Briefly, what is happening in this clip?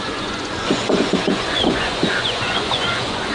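Soft thuds and pats of hands working bread dough, pulling portions from an aluminium bowl and setting dough balls down on a floured aluminium tray.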